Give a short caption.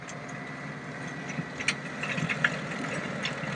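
Tractor engine running under load while driving the PTO-driven steel chain rotor of a Griffith Jungle Buster heavy-duty chain slasher through rushes and gorse.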